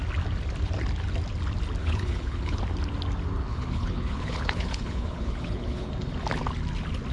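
Sea water washing and trickling around rocks, with small crackles and splashes over a steady low rumble.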